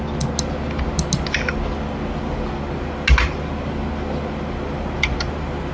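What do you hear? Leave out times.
Scattered clicks of a computer keyboard and mouse, a few at a time with gaps between.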